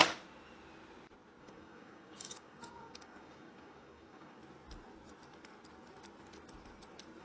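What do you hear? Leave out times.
Metal clicks and clinks from handling a small steel clamp.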